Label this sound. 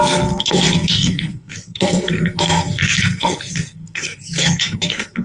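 spatula stirring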